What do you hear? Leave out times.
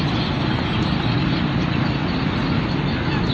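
Outdoor ambience: a steady low rumble.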